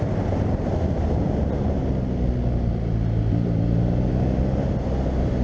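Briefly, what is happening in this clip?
BMW R1200GS boxer-twin engine under way, its pitch rising several times as the bike accelerates out of bends and dropping back as the throttle closes, over a steady rush of wind noise on a helmet-mounted camera.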